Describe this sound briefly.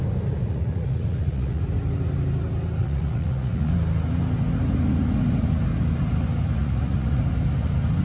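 Several supercar and hypercar engines running at low speed as the cars roll past in a line, their notes overlapping and rising and falling with small blips of throttle.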